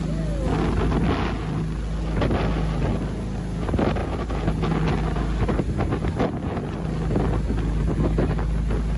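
Jet boat engine running steadily under way, with wind buffeting the microphone in gusts and water rushing past the hull. The sound cuts off suddenly just before the end.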